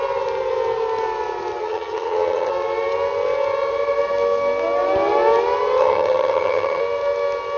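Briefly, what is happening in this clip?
Several sirens wailing together in slow overlapping rises and falls.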